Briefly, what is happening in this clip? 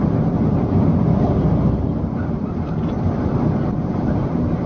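Steady engine drone and road noise inside an intercity bus cruising on the highway, with the engine's low hum shifting slightly in pitch.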